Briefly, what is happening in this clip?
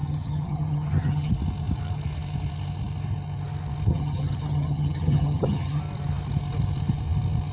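Farm tractor engine running steadily as it pulls a boom sprayer across the field, a low even hum.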